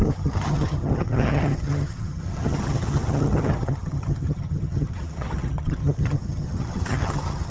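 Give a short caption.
Wind rushing over the microphone of a camera carried by a skier on a groomed run, with the hiss and scrape of skis on packed snow swelling and fading with each turn.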